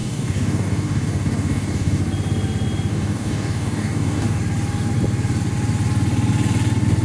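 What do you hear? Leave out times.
Auto-rickshaw's small engine running as it drives along, heard from inside the cab.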